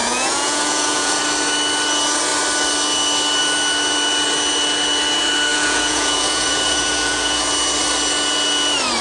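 Kaltmann Titanium KTI-ODL2X20V cordless brushless leaf blower (40V from two 20V batteries) running. Its fan whine rises as it finishes spinning up, holds steady over a strong rush of air, then falls away as it winds down near the end.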